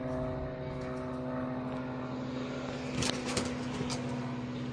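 A steady engine drone holding one low pitch with a constant hum. About three seconds in come a few quick scratches and knocks: a cat's claws on wooden fence boards as it climbs the fence.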